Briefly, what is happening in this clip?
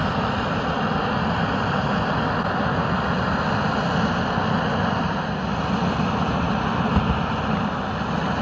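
Aircraft engines running steadily on an airport apron: a loud, continuous rush with no blade beat and no rise or fall in pitch.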